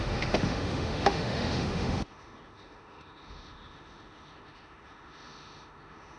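Wind buffeting the microphone, with a few sharp clicks, cuts off abruptly about two seconds in. It gives way to a quiet background with faint, high chirping.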